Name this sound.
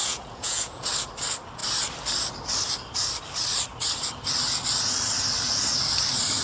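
spray can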